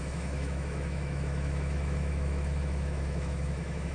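Semi-truck's diesel engine running steadily at low revs in first gear, pulling a loaded trailer up a dirt slope.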